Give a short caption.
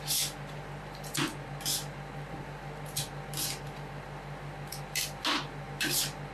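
Metal spatulas scraping and tapping on a frozen rolled-ice-cream plate in short, irregular strokes, over a steady low hum.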